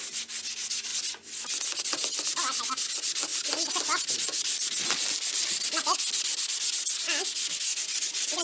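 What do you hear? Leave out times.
Dry hand block sanding of polyester spray filler on a car door panel: sandpaper on a flexible sanding block rasping in quick back-and-forth strokes.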